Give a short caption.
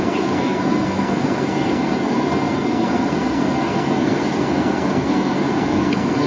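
A vehicle engine idling steadily, a continuous hum with held tones.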